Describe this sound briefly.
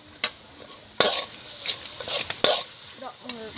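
Stainless-steel ladle scraping and clanking against a thin aluminium wok as chopped meat is stir-fried in oil, with sizzling underneath.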